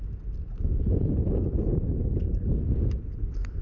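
Wind buffeting the camera microphone: a low rumble that swells about a second in and eases near the end, with a few faint ticks.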